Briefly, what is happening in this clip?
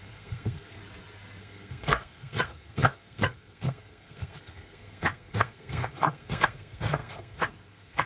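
Onion being peeled and cut with a chef's knife on a wooden cutting board.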